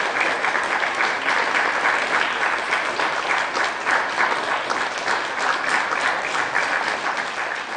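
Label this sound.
audience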